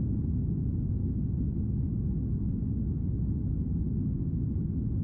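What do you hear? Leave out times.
Airbus A330-300's engines spooling up to takeoff thrust, heard inside the cabin.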